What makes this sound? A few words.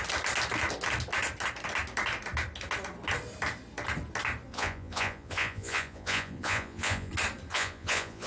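audience clapping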